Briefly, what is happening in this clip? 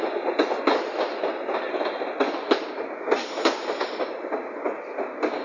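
A short blast from the train's horn.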